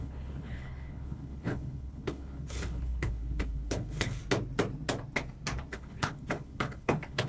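Soft bread dough slapped by hand from palm to palm to stretch it into a thin flatbread: a few scattered pats, then a quick, even run of about three slaps a second from about three and a half seconds in.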